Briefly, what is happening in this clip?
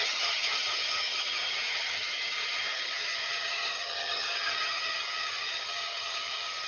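Small cordless cut-off tool's abrasive wheel grinding through a steel screw: a loud, steady high whine mixed with grinding hiss.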